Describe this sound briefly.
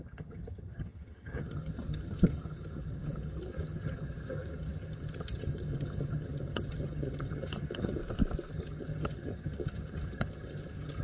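Underwater sea ambience picked up by a submerged camera: a steady hiss with dense, irregular crackling clicks, and a couple of louder knocks.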